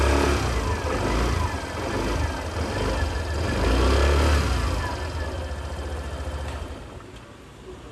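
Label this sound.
scooter engine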